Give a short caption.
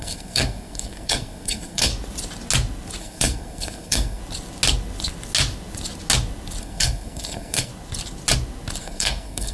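Trading cards in rigid clear plastic holders being flipped one by one off a stack, each holder clicking against the next.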